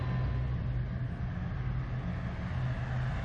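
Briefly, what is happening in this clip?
Road traffic: cars driving past on a multi-lane street.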